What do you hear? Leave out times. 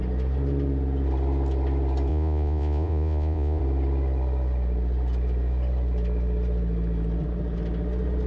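Vehicle engine running at low speed over a rough, rocky track, its pitch shifting a few times, over a steady low rumble.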